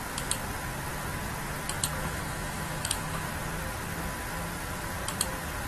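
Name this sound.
computer mouse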